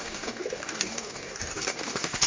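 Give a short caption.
Domestic pigeons cooing while others bathe in a shallow tray of water, splashing and flapping their wings in quick irregular bursts.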